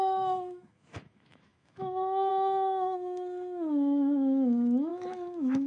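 A person's voice humming long, drawn-out notes as an eerie ghost's moan: one short note, a pause, then one long note that slides down in pitch, dips and rises again near the end.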